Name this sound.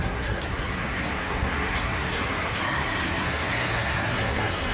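songbird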